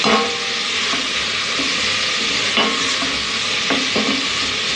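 Onions and leeks sizzling as they fry in oil and a little butter in a stainless steel pot, stirred with a spoon that knocks against the pot three times.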